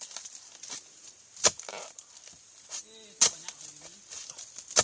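A harvesting blade chopping into oil palm fronds: four sharp strikes, about one every one and a half seconds.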